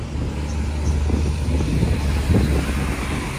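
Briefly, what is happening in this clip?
Road traffic: a vehicle passing.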